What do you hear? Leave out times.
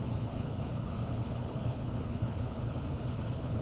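Steady low hum of an electric express train standing at a station with its on-board equipment running.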